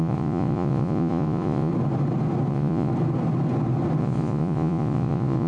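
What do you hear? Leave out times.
Steady cabin noise inside a Boeing 767-300 airliner in flight: the drone of its twin jet engines and rushing air, with a strong low hum.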